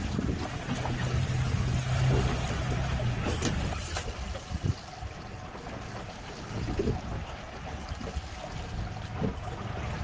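A fishing boat's engine running, with water noise around the hull. The engine's steady hum drops away about three seconds in, and a few sharp clicks come near the middle and near the end.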